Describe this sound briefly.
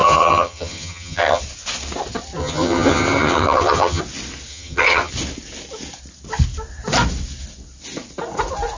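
Chickens clucking and calling.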